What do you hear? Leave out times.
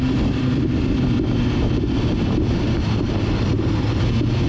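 BMW sport bike's engine heard while riding along at speed, with wind rushing over the microphone.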